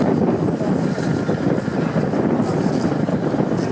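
Wind buffeting the microphone in a steady, gusting rumble, with the soft hoofbeats of a cantering horse on the arena surface faint beneath it.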